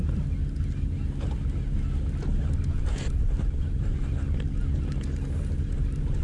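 Wind noise on the microphone aboard a small fishing boat at sea, over a steady low hum, with a short hiss about two and a half seconds in.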